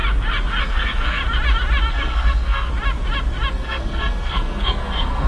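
A bird calling in a rapid series of short, sharp notes, about four a second, fading out about four and a half seconds in, over a steady low rumble.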